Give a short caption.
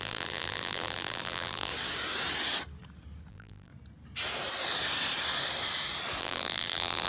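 Coil-cleaner spray gun hissing steadily as it jets cleaner into a heavily plugged evaporator coil.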